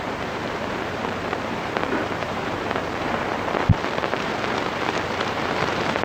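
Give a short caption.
Steady hiss of an early-1930s optical film soundtrack, dotted with scattered clicks and pops.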